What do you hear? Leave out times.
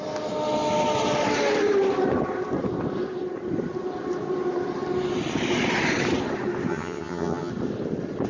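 Road traffic with wind buffeting the microphone: a steady engine hum.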